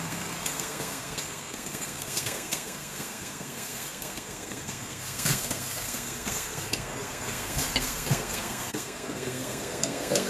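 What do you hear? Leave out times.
Plastic-wrapped fabric rolls being carried and loaded onto a lorry's cargo bed: scattered knocks and thuds over a low, steady background.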